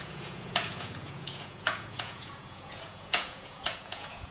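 Kitchen scissors snipping through braised pig intestines: four sharp clicks of the blades at uneven intervals, over a faint low hum.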